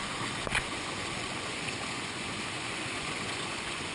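White water of a mountain stream rushing and cascading over rocks in a steady flow, with a sharp double knock under a second in.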